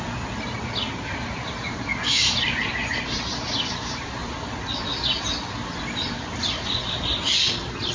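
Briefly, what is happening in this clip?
Small birds chirping on and off, short high chirps scattered throughout, over a steady low background rumble, with a few sharp clicks.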